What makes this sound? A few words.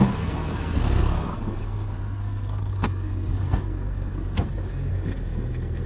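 tractor engine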